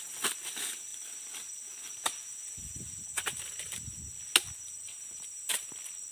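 Steady high-pitched insect drone, with footsteps on a dirt track and a few sharp knocks, the loudest about four and a half seconds in.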